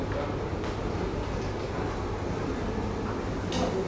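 Steady rumbling background noise with a low hum, with a brief high click near the end.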